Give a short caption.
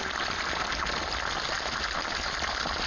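Water gushing steadily from the open end of a PVC pipe fed from a raised drum and splashing onto the ground. A low, uneven rumble runs underneath, with a few louder bumps.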